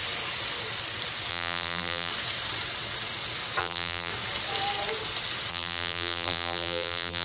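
Flour-coated chicken strips sizzling steadily in hot oil in a frying pan, with a fork turning them and clicking lightly against the pan a couple of times.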